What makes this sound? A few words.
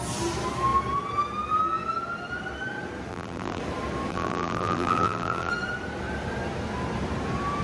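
whine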